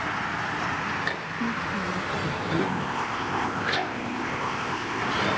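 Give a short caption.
Steady road traffic on a city street, cars and a van driving past, with a few sharp knocks scattered through it.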